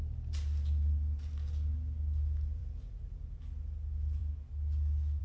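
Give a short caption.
Low, dark ambient drone.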